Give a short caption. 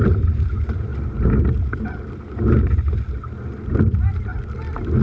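A crew rowing a boat at a steady race rhythm.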